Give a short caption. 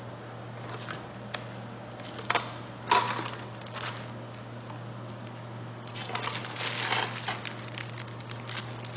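Light clicks, clinks and rustling of household items and plastic-wrapped packages being handled, louder in two short spells, over a steady low hum.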